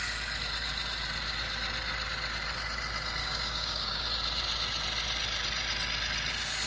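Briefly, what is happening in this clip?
HO-scale model double-stack freight train rolling past, a steady rumble of small wheels on track with a few sharp clicks.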